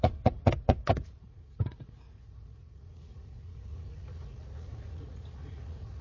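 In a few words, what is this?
hammer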